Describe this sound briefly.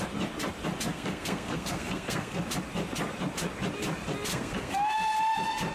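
GWR 4200 Class 2-8-0T tank engine no. 4247 working hard up a gradient, heard from the coach behind: a rapid, even beat of exhaust chuffs over the clatter of the wheels.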